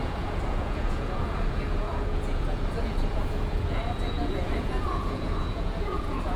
高雄車站, Sanmin Dist., Kaohsiung City - Walk into the MRT station
Walk into the MRT station, Construction sound
Kaohsiung City, Taiwan, March 2018